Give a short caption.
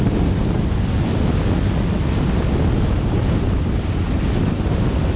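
Steady wind noise buffeting the microphone of a camera on a moving motorcycle, a dense even rush heaviest in the lows with no engine note standing out.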